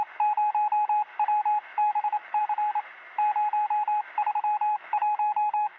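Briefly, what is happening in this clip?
Morse code beeping over radio static: one steady pitch keyed on and off in short dots and longer dashes, heard in a narrow radio-like band.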